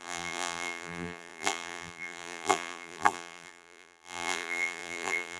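A few sharp clicks and knocks over an uneven rustling noise, with no chainsaw running.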